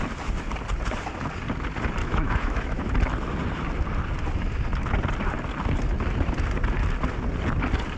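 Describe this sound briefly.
Mountain bike riding down a rough, rocky trail: a steady rush of wind and tyre noise, with many small knocks and rattles from the bike over the rocks.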